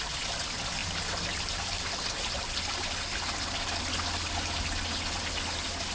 Stalos, Crete, at greek water distribution system
pipes with pipes and more pipes - greek water distribution system in the field
Stalos, Greece, May 2019